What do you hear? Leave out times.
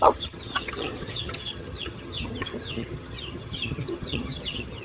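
Chickens clucking, over a steady run of quick, high bird chirps.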